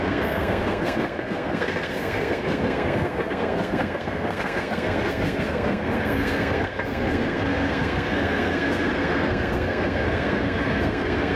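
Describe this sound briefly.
Passenger train coaches running at speed, heard through an open window: a steady rumble and rush of steel wheels on the rails, with a few clacks from rail joints and a steady high whine.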